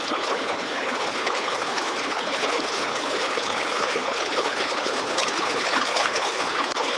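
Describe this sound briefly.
Shallow stream running over rocks: a steady rush of water, with a few sharp ticks here and there.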